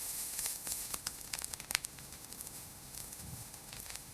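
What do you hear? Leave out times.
Sausages sizzling in a pan over a campfire: a steady frying hiss with frequent sharp crackling pops.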